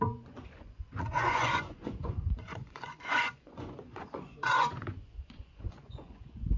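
Steel mason's trowel scraping excess mortar off the joints of a concrete block wall, in three main strokes, the loudest about four and a half seconds in.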